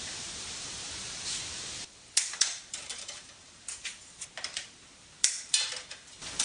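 Steady hiss for about two seconds, then scattered sharp clicks and rustles of hands handling electrical cable and a wire cutter while feeding the cable into a breaker panel.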